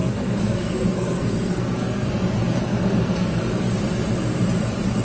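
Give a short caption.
Steady low background rumble of running machinery with no distinct events.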